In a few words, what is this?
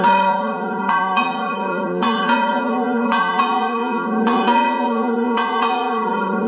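church bell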